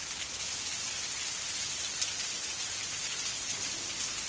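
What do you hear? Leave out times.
Steady rain falling, an even hiss with no break.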